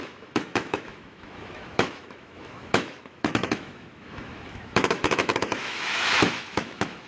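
Aerial fireworks shells bursting with sharp, irregular bangs. About four and a half seconds in comes a quick run of crackling pops, then a swelling hiss that ends in the loudest bang, followed by two more bangs.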